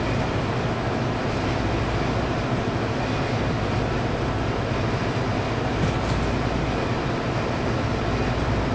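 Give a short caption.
Steady mechanical rumble and hum of commercial kitchen machinery.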